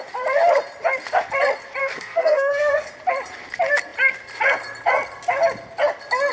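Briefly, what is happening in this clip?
Rabbit dogs baying on a rabbit's trail: drawn-out, overlapping bawls from more than one dog, one after another with hardly a break, the sound of a pack in full chase.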